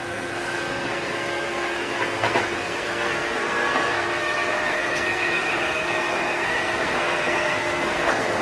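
Kintetsu 8000 series electric train running, heard from inside the car. A steady motor and gear whine sits over the rumble of the wheels, the whine edging up in pitch in the second half, with a couple of short wheel clacks over rail joints, about two and a half seconds in and again near the end.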